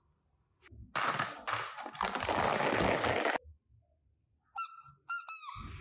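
Small plastic toys being handled: a click, then a couple of seconds of rustling, scraping plastic noise. Near the end comes a quick run of short, high squeaks, each falling in pitch.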